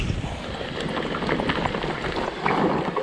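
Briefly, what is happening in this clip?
Mountain bike descending a dirt trail: tyre noise over the ground with many quick rattles and knocks from the bike, and wind buffeting the microphone.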